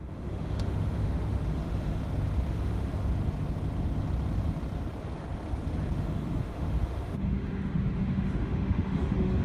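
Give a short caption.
Steady low rumble of a vehicle engine idling.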